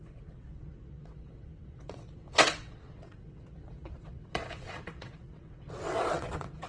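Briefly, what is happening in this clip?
Handbags and a canvas zip pouch being handled on a tabletop: scattered light knocks and clicks.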